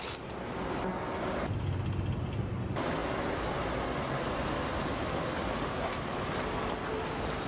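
Steady street traffic noise: a car engine and tyres rolling slowly along the road.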